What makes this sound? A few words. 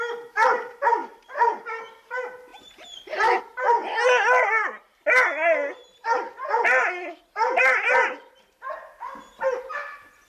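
puppy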